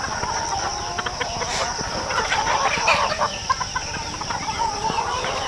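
A flock of desi (Indian native) chickens, hens and roosters together, clucking with many short, scattered calls.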